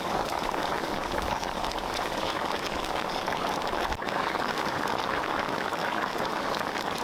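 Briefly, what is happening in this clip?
Large pot of seafood boil at a rolling boil over a propane burner: a steady bubbling and hissing with fine crackles throughout.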